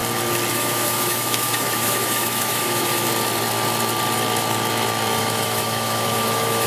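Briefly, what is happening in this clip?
1981 Kirby Heritage 1 upright vacuum cleaner running on carpet: a steady motor hum with a high whine held over it.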